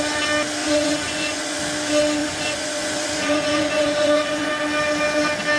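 CNC router spindle running at a steady pitch as its bit carves a relief pattern into a wooden board. The tone swells and eases every half second or so as the cutting load changes.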